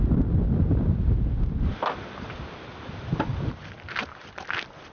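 Wind buffeting the microphone as a loud low rumble, easing off about one and a half seconds in; after that, a few scattered sharp clicks or steps.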